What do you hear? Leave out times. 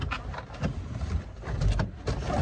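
Irregular knocking, rattling and rustling of plastic dashboard parts being handled and pulled inside a car's cabin.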